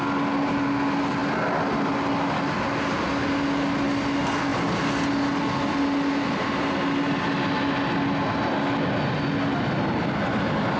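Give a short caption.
Jet airliner engines running: steady, loud engine noise with a constant low hum and fainter higher whine tones.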